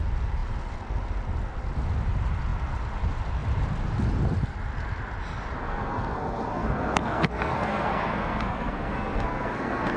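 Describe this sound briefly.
Wind buffeting and road noise on a handlebar-mounted camera as a road bike rides along a mountain road.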